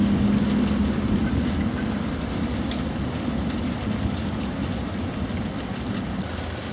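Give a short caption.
Steady heavy rain pattering down.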